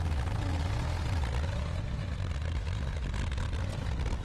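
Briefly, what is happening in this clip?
Engine of an old backhoe loader running hard under load while the front bucket, fitted with a railroad-spike tooth bar, digs into the dirt.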